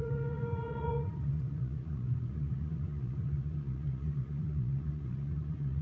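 A steady low rumble, with a sustained ringing tone over it that stops about a second in.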